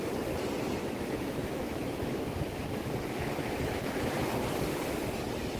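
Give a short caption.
Ocean surf breaking and washing up a sandy beach.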